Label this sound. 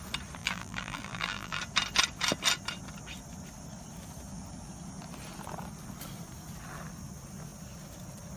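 folding shovel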